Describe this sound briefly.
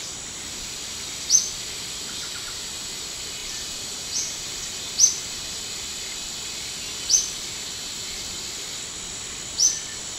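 Tropical forest ambience: a steady high insect buzz.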